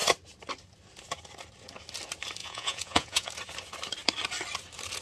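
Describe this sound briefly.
Cardboard cornstarch box being torn open.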